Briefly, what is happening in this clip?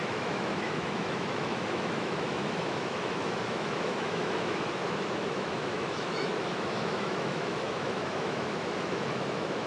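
Steady wash of ocean surf breaking on the beach, an even rushing noise without pauses.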